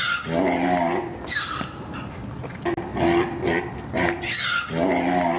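Giraffe calls from a looped recording: high squeals falling in pitch and a lower moaning grunt, the pattern repeating about every four and a half seconds.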